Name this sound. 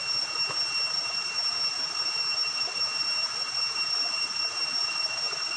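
stream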